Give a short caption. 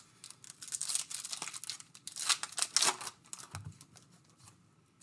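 Foil trading-card pack wrapper being torn open and crinkled by hand, faint, in scattered short crackles with a couple of brief pauses.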